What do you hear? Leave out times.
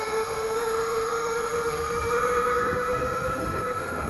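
Electric off-road skateboard's motors whining steadily while riding, the pitch rising and falling gently with speed, over the rumble of the wheels on the ground.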